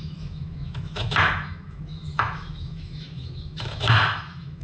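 Kitchen knife cutting through a raw carrot onto a wooden cutting board: three sharp knocks, the loudest about three and a half seconds in, over a steady low hum.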